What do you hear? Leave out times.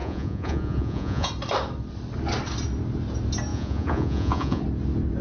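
Irregular metallic clanks, knocks and rattles over a low steady drone, growing gradually louder.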